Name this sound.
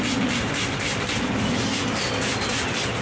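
scrubbing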